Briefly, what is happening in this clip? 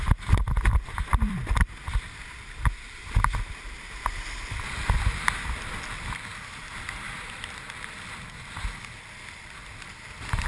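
Wind buffeting the microphone of an action camera on a windsurf rig, with water rushing and splashing past the board at speed.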